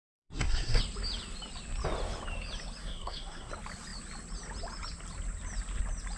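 Many small birds chirping and chattering in short, high, quick calls over a steady low rumble of wind or water. The sound starts after half a second of dead silence.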